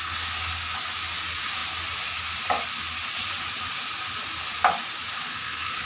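Pangas fish pieces frying and sizzling in spiced oil in a non-stick frying pan while being stirred with a spatula. The sizzle is steady, with two brief knocks of the spatula against the pan about two and a half and four and a half seconds in.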